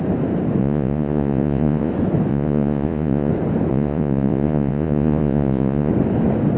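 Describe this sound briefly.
Kawasaki Vulcan S 650's parallel-twin engine droning steadily at highway cruising speed, mixed with wind rush on the microphone.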